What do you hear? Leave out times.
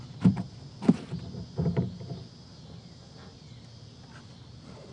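Knocks and scrapes of the worn factory 6x8 rear door speaker being pulled out of its mounting hole in the door panel.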